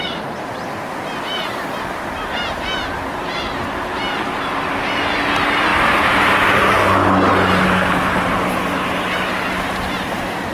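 Birds call in quick repeated chirps through the first half. A rushing noise with a low steady hum beneath it swells to its loudest around the middle, then fades. Right at the end a cut brings in loud wind buffeting on the microphone.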